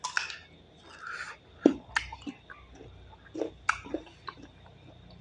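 Two people biting into and chewing slices of mango, heard as scattered short crunches and wet mouth sounds, the sharpest about one and a half and three and a half seconds in.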